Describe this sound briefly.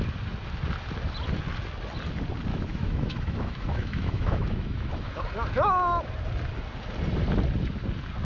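Wind rumbling on the microphone of a camera riding on an open golf cart, a steady low noise throughout.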